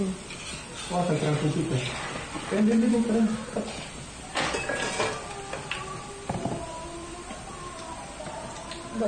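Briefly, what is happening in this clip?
Peyek frying in a wok of hot oil, sizzling with a steady high hiss, while a metal spatula stirs and scrapes against the wok.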